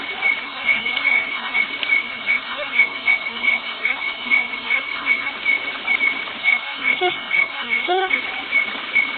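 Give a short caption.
A small animal calling.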